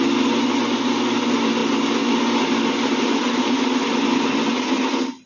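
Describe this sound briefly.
Electric mixer grinder running at speed, grinding soaked whole green gram and cooked rice into a fine batter paste.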